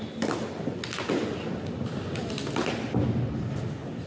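Several sharp slaps and thuds at uneven intervals from a group of wushu long fist performers moving in unison: hand strikes, foot stamps and snapping uniforms on a carpeted competition floor.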